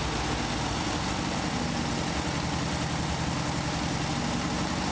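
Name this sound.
car engine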